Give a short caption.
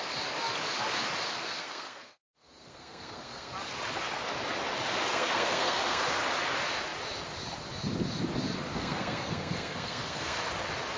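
Small Mediterranean waves breaking and washing up a sandy beach, swelling several times, over a steady pulsing buzz of cicadas.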